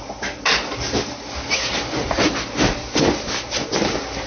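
A cotton pillowcase being handled close by, rustling and flapping as a pillow is worked into it by hand, in several short sharp rustles, the loudest about three seconds in.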